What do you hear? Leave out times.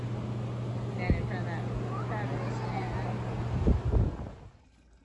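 Busy restaurant dining room: a steady low hum under a wash of background voices and clatter.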